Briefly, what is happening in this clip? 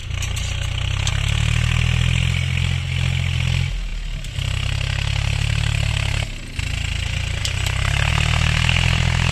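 John Deere 5055E tractor's three-cylinder diesel engine running steadily under load as it pulls a tine cultivator through dry soil. The sound breaks off briefly several times, with slight changes in engine tone between stretches.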